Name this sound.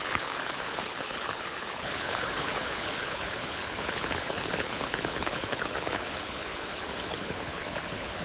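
rain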